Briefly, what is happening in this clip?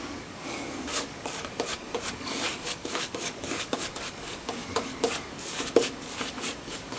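Razorock boar-bristle shaving brush working lather over the face.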